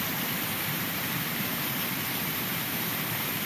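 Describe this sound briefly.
Small creek waterfall: muddy water pouring over a low ledge into a foaming pool, giving a steady, unbroken rushing sound.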